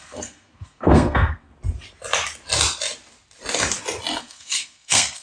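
Utility knife cutting through polyethylene foam damper tape at the foot of a wall, in a series of short, irregular slicing strokes.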